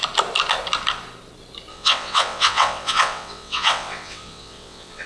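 Computer keyboard keys clicking as a password is typed, in two quick runs of key presses with a pause of about a second between them.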